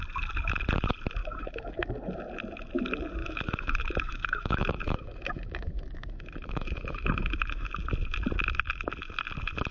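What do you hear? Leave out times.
Underwater sound picked up by an action camera while snorkeling: muffled water sloshing and gurgling around the housing.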